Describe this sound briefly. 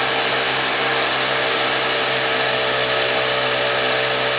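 Small DC hobby motor spinning a plastic propeller.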